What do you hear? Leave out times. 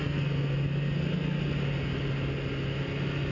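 Ski-Doo Citation SS snowmobile's Rotax twin-cylinder two-stroke engine running at a steady cruising speed.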